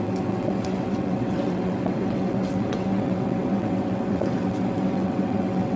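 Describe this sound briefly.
Steady machine hum of running kitchen equipment, with scattered faint clicks and taps as a knife cuts beef tenderloin on a plastic cutting board.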